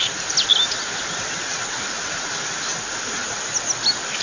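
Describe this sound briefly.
Steady hiss of heavy rain falling on a mango tree.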